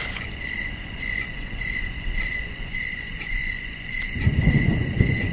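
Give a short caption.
Crickets chirping steadily.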